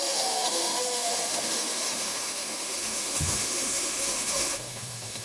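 Tap water pouring steadily into a stainless steel basin as it fills, turning quieter about four and a half seconds in.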